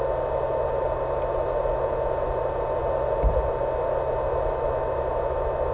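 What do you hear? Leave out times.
Steady static hiss with a constant high tone and a low hum, unchanging as the plane flies: the noise of an analog FPV video link's audio channel rather than the plane's motor.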